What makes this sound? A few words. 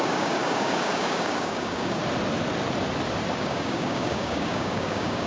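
river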